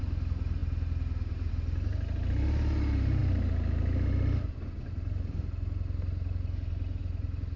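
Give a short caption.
Petrol pump running with a steady hum while fuel goes into the tank.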